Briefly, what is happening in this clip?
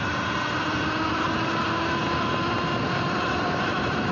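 Sur-Ron electric dirt bike's drive whining as it rides over grass.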